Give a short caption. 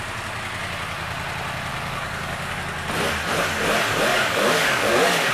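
2016 Yamaha YZF-R1M's 998 cc crossplane inline-four idling.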